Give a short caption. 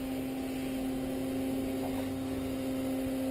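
Distant paramotor engine and propeller droning in a steady hum overhead.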